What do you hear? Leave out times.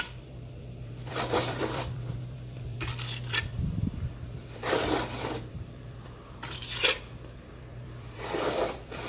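Steel mason's trowel scraping and slapping mortar onto the top edges of a concrete block, about a dozen irregular strokes over a steady low hum.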